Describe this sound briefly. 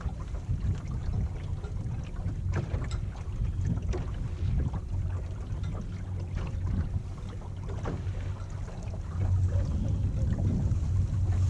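Water rushing and splashing along the hull of a small dinghy under way.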